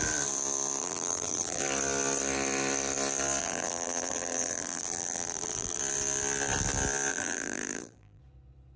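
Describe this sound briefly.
Pneumatic carving hammer driving a steel chisel into marble.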